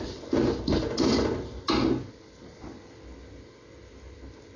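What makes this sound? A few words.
spatula, boiling pot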